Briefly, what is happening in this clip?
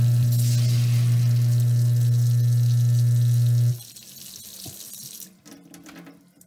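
Kitchen faucet running into a stainless steel sink and over a cast iron pan, with a steady low hum alongside the rushing water.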